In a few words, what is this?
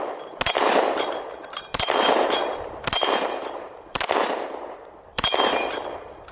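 pistol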